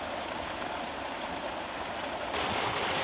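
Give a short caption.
Water pouring steadily from an outlet into a concrete pond, a constant splashing rush.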